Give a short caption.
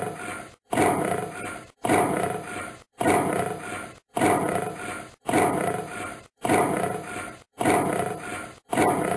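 Lion roaring.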